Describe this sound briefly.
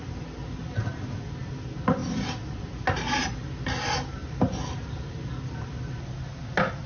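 Chef's knife on a wooden cutting board.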